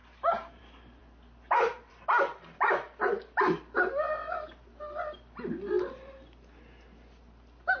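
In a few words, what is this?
dog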